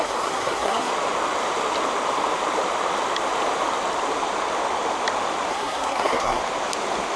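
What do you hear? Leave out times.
Shallow, rocky stream flowing over stones: a steady rush of running water, with a few light clicks here and there.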